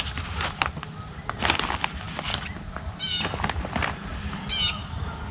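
A few short, meow-like animal calls, each a quick warbling call, with faint scattered knocks and clicks of things being handled.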